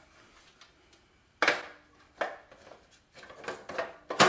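Belt cover of a Swardman reel mower being fitted back onto the side of the machine: a series of sharp knocks and clacks as it is pushed into place, the loudest near the end.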